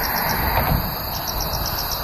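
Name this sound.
cricket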